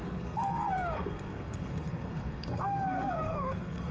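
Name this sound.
kitten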